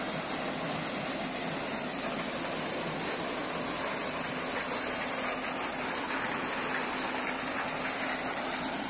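Tractor-driven maize thresher (corn sheller) running steadily under load: the tractor engine and the spinning threshing drum make one even, continuous machine noise with a steady low hum and a high hiss.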